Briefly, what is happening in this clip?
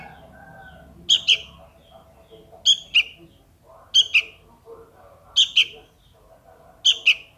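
Fledgling sooty-headed bulbul calling for its parent.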